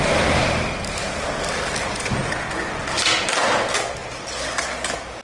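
Skateboard wheels rolling over paving, then a knock about two seconds in and a louder clatter of the board about a second later: the tail pop and landing of a half cab flip.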